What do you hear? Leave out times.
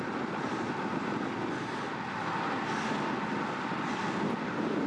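Wind rushing over the microphone of a road bike riding at about 47 km/h, mixed with tyre noise on asphalt.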